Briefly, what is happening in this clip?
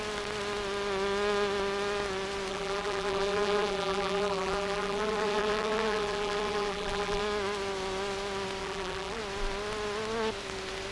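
A steady, insect-like buzzing drone that holds one pitch and wavers slightly in pitch throughout.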